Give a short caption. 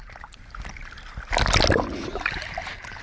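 Sea water sloshing and slapping against a camera floating at the surface.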